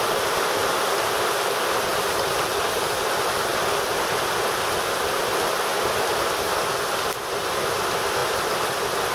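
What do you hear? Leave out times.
Heavy rain pouring down steadily, an even hiss with no breaks.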